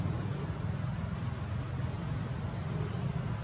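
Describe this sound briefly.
Steady high-pitched insect chirring, crickets or similar, held on one unbroken tone over a low steady rumble.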